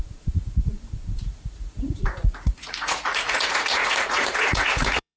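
A run of low thumps and knocks, then audience applause starting about two and a half seconds in, which cuts off abruptly a couple of seconds later.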